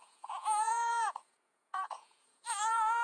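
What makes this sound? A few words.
baby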